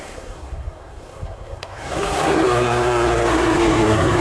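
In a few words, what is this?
snow blower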